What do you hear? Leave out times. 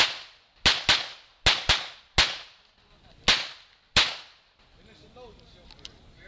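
Semi-automatic pistol fired in quick pairs and short strings of shots.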